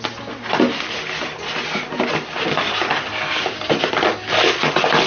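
Unboxing handling noise: a sharp knock at the start, then irregular taps and scrapes of a cardboard box and its contents being handled, with a crinkling rustle of plastic wrapping through the middle and later part.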